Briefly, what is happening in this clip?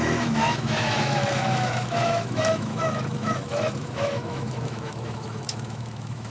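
Classic Mini's A-series four-cylinder engine heard loud from inside the small cabin while driving.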